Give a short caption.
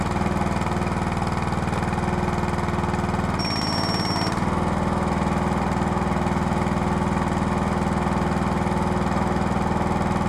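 Small petrol engine of a homemade hydraulic log splitter running steadily, its note shifting slightly a few times as the splitter works.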